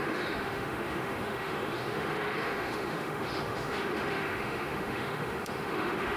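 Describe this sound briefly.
Distant shipyard and harbour noise.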